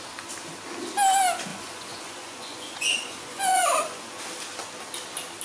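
Baby macaque giving high, downward-sliding cries: two longer calls about a second and a half and three and a half seconds in, with a short, higher call between them.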